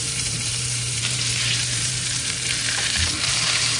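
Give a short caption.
Steak searing in hot oil in a cast iron skillet, a steady sizzle.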